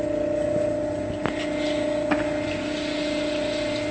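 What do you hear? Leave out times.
Electric screw oil press running steadily while cold-pressing flax seed.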